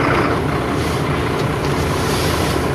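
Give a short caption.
Heavy truck's diesel engine idling steadily, heard from inside its cab while it stands in a jam.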